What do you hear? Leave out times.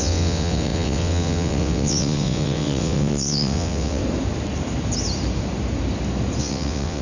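Outdoor ambience: a steady low rumble of distant traffic.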